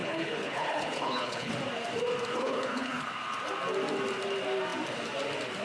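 Indistinct conversation of people in the room, over the light clicking of an HO scale freight train's wheels rolling over the track.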